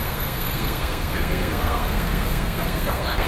Dalong St., Datong Dist., Taipei City - walking in the Street
night market, Traffic sound
9 April, ~18:00